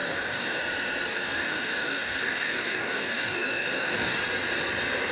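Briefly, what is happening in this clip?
Steam locomotive No. 704 standing with steam hissing steadily.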